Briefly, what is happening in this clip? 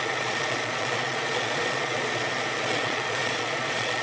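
Harbor Freight metal-cutting bandsaw running under load as its blade cuts through the stock in the vise. The electric motor and blade make a constant whir with a steady high whine.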